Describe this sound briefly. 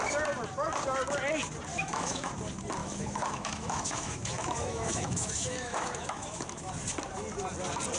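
One-wall paddleball rally: a ball smacking off paddles and the concrete wall again and again, with shoes scuffing on the court, among people's voices.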